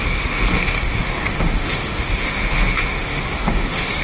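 Rowing eight under way: water rushing along the hull and oar blades splashing, with a few sharp clicks from the oars and rigging.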